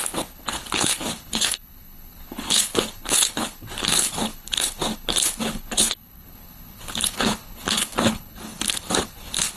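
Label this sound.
slime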